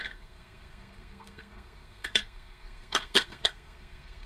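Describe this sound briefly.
Short sharp clicks and knocks of a clear plastic food-processor bowl being handled as peeled bananas go into it.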